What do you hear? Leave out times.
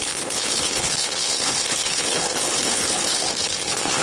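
Wire-feed welder arc crackling and hissing steadily as a bead is laid on a steel bracket.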